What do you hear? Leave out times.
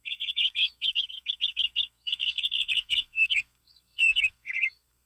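A canary singing: quick trills and rapidly repeated chirping notes in phrases.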